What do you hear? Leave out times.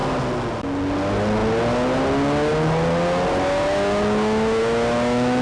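2017 Kawasaki ZX-6R 636's inline-four engine running on a chassis dynamometer.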